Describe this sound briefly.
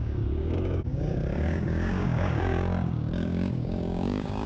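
Dirt bike and four-wheeler engines running and revving, with repeated rises and falls in pitch.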